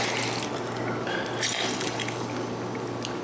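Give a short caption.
Half a lemon squeezed in a handheld metal citrus press.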